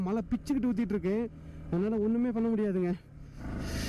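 A man's voice over the steady low drone of a Yamaha R15 motorcycle riding on a wet road, with wind on the microphone. A louder rush of wind noise comes in about three and a half seconds in.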